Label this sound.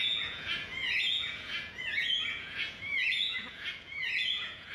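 macaw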